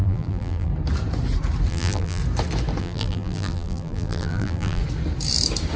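Cardboard box being opened by hand: flaps scraping and taped cardboard crinkling in scattered short rustles, with a louder rustle near the end.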